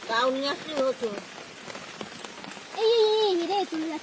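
Steady hiss of rain falling on shallow running water. Through it, human voices call out twice, briefly near the start and louder near the end.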